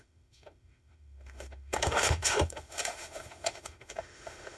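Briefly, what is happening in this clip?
Paper being trimmed narrower along a straight edge: light handling clicks and rustling, a lull.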